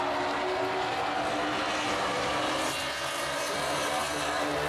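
Engines of several Baby Grand stock cars racing round an asphalt oval: a loud, steady drone of overlapping engine notes whose pitch wavers as the cars pass and go on.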